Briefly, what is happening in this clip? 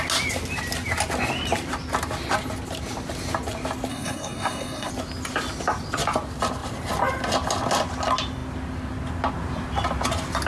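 Small clicks and taps of a screwdriver and screws as the fuel tank and carburettor of a two-stroke mower are taken apart, with a few sharper knocks.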